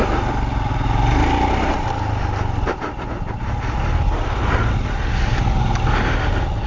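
Motorcycle engine running under throttle as the bike is ridden over a dirt track, easing off briefly about two and a half seconds in.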